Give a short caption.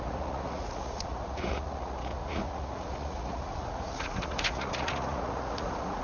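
Outdoor background noise: a steady low rumble.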